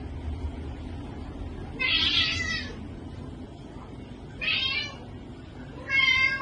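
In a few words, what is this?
cat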